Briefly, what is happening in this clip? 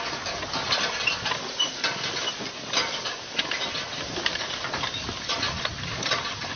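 New Holland bar hay rake working behind a horse-drawn forecart: a continuous rattling clatter of metal tines and gearing, with dry hay rustling and swishing through the rake.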